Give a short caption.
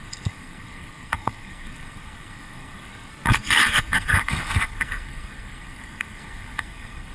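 Climbing gear being handled: scattered sharp clicks and clinks, like metal carabiners knocking together.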